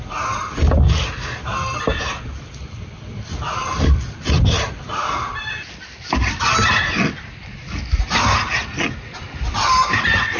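A knife cutting raw beef into cubes and knocking against a wooden chopping board: a handful of dull knocks, the loudest about half a second in and near the middle. Chickens cluck in the background, mostly in the second half.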